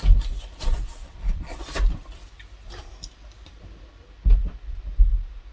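Dry puffed soap foam, microwaved soap, being broken into small pieces by hand: a crisp crumbling crackle with several sharp clicks in the first two seconds, then a faint rustle. A couple of soft low knocks follow about four and a half and five seconds in.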